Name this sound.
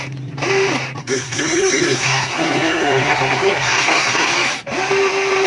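toy excavator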